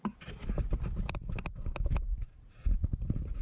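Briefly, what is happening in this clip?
Handling noise on the camera's microphone: a heavy low rumble with a run of knocks and rubs as the camera is moved.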